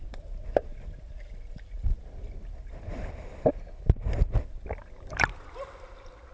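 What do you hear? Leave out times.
Swimming underwater, heard from a camera under water.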